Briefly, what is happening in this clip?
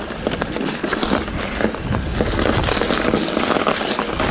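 Electric mountain bike tyres rolling and crackling over dry fallen leaves and dirt, with frequent small clicks and rattles from the bike over the bumps and a few heavier knocks.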